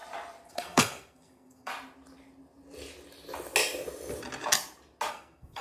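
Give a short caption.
Instant ramyeon noodles being slurped in several short pulls, with a metal utensil clinking against a stainless-steel pot between mouthfuls.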